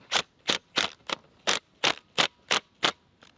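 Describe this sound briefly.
Cordless drill with a nut-driver bit tightening stainless worm-drive hose clamps on a barbed coupling in black poly water pipe.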